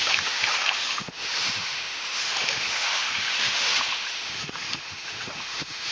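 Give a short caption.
Small waves of a calm sea lapping and washing up on a shell-and-pebble shore.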